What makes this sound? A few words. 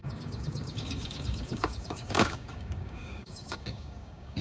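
skateboard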